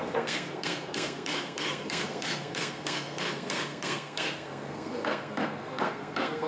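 Hammer driving a small nail into a laminated particleboard panel: a fast, even run of taps, about four a second, then a short pause and a few more blows near the end.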